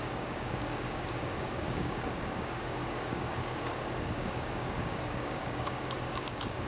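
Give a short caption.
Outdoor air-conditioning condensing unit running: a steady compressor and fan hum, with a few light metallic clicks and taps from tools at the service valves.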